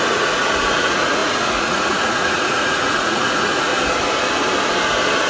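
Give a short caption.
Hand-held hair dryer running steadily, an even rush of air with a faint motor hum, drying wet hair.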